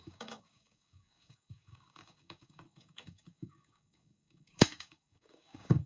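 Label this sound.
staple gun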